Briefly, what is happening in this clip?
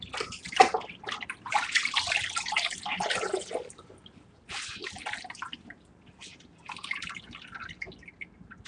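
Rustling and handling noises close to the microphone in irregular bursts.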